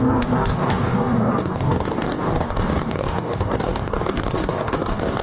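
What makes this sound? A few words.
firecrackers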